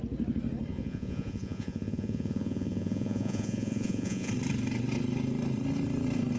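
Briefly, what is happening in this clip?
Quad bike (ATV) engines running at idle and low revs as the machines move off.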